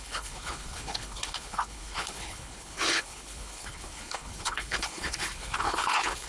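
Hands handling a flat ribbon cable and plugging its connector onto a controller board: scattered clicks, small knocks and rustling, the loudest burst a little after six seconds in.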